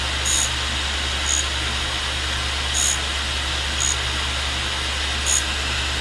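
A 1942 tool and cutter grinder runs with a diamond wheel, along with a filtered shop vacuum: a steady hum and hiss. Over it come short high-pitched scrapes about once a second as the carbide threading tool touches the diamond wheel.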